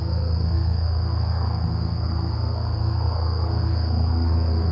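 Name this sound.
crickets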